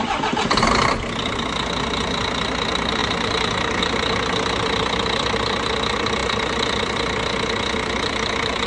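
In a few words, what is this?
diesel engine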